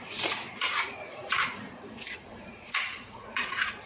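Metal spoon clinking and scraping against a ceramic plate while eating: a handful of short, sharp clinks at irregular intervals.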